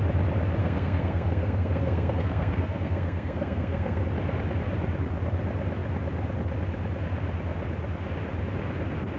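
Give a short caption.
Steady low engine drone of a fishing boat at sea, with an even hiss over it.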